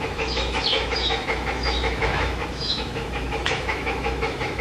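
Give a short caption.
A Maltese dog whimpering in short, high squeaks that come irregularly, over a faint steady hum.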